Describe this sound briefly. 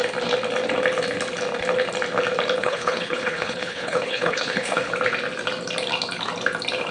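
Sawyer Mini water filter, gravity-fed from a squeeze pouch without squeezing, running a thin, steady stream of filtered water into a plastic cup. A steady hum sits underneath.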